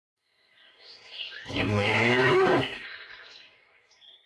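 A cow mooing once, one long moo lasting a little over a second. Faint bird chirps sound around it.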